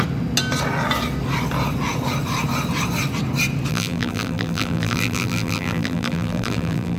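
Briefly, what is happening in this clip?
A metal ladle stirring thick, simmering sweet-and-sour sauce in a nonstick pot, with repeated scrapes and clicks as it rubs the pan, over a steady low hum.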